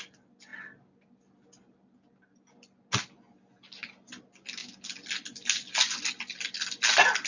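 A foil trading-card pack wrapper being handled and torn open: a few light crinkles and a sharp click about three seconds in, then dense crackling and crinkling of the foil over the last four seconds.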